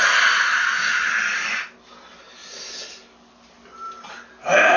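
A man blowing out a long, loud, hissing breath through his wide-open mouth, followed about a second later by a second, quieter breath: he is trying to cool a mouth burning from very hot chili sauce. A voice starts near the end.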